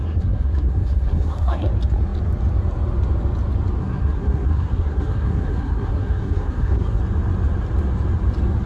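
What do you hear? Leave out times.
Steady low rumble of a car idling, heard from inside the cabin, with faint voices in the background.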